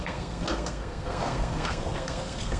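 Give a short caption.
Footsteps on a dirt path, with scattered light knocks at an uneven pace.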